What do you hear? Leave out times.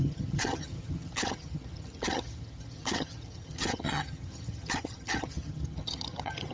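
Cleaver chopping greens and leafy herbs on a wooden chopping block.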